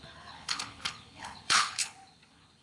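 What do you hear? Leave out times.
Hand pop-rivet gun being squeezed, giving a series of sharp clicks and snaps as the rivet stems break off.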